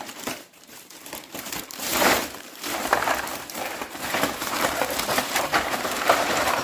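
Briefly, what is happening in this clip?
Plastic carrier bag crinkling as a load of blister-carded Hot Wheels cars is tipped out, the cards sliding and rustling as they pile onto a table.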